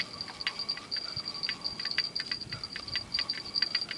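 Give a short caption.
Spinning reel being cranked while reeling in a hooked fish: rapid, uneven ticking from the reel, with a steady high-pitched tone behind it.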